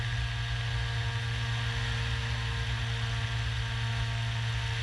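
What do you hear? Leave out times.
Electric motor and propeller of a Radian Pro RC glider running at a steady speed, heard from a camera on the plane's nose: a constant hum with a rush of air over it.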